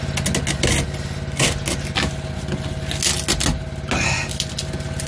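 Utility knife blade scraping and scratching along a groove in old fibreglass in quick, irregular strokes, over the steady running of a generator.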